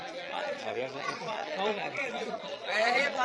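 Several men's voices chattering over one another, growing louder about three seconds in and ending with a loud rising shout of "oh".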